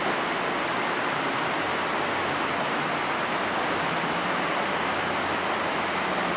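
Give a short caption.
Steady, even hiss at a constant level, with no distinct knocks, clicks or other events.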